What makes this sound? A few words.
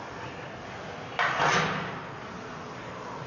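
breathing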